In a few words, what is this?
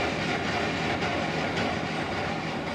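machinery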